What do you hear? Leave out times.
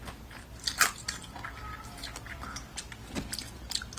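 Close-miked eating of boiled crayfish: shells cracking and being pulled apart by hand, with biting and chewing of the meat.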